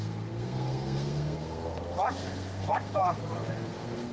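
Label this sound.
vehicle engine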